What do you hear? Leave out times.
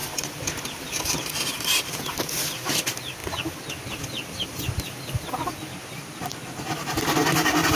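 Chickens clucking in short repeated runs.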